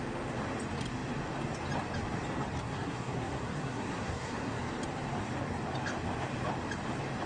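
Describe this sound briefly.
Hyundai crawler excavator's diesel engine running steadily under digging load, with the bucket scraping earth and stones on the slope.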